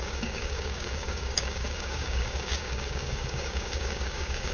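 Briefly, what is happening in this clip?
Noodles simmering in a little water in a pan, giving a soft, steady sizzle over a low hum. A few faint ticks and rustles come as a sauce packet is handled.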